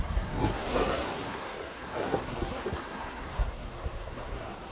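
Bow wave of a COCO 6.50 sailboat under sail, water rushing and splashing along the hull in surges, with wind buffeting the microphone.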